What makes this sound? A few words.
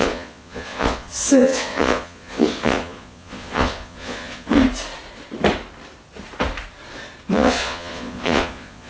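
footsteps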